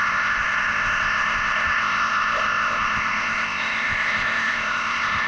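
UPS package truck's diesel engine racing at a steady high pitch in a diesel runaway, the engine overspeeding out of control.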